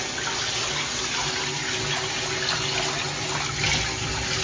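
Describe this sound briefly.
Kitchen tap running into a rice cooker's metal inner pot while rice is washed by hand, water swishing and splashing in the pot and spilling into a stainless steel sink as the pot is tipped to pour the rinse water off.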